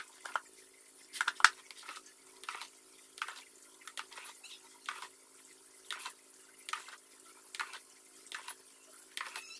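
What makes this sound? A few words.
liquid splashing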